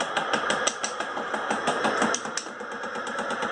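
Rapid, irregular clicking and ticking of plastic as the top cover of an old Vank spin dryer is fitted over its spinner basket. The clicks thin out past the middle.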